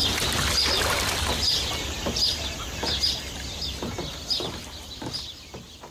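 Birds calling with short chirps, about two a second, over a low rumble of ambience, fading out to silence near the end.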